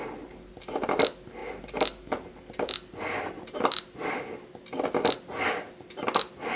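Fujifilm X-T2 with the XF 23mm f1.4 R lens autofocusing over and over. Short bursts of focus-motor noise come about once a second, most of them ending in a short high focus-confirmation beep.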